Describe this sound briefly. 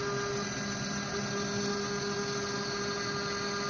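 Avid CNC router's spindle running at steady speed while a small straight bit mills a pocket into a wooden block: a constant motor whine over the hiss of the cut, with small shifts in tone as the bit changes direction.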